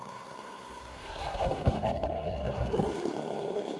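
Engine-driven ice auger drilling a hole through lake ice. It runs steadily, then grows louder about a second in as the blades bite, and its pitch sinks under the load while chipped ice and slush churn around the spiral.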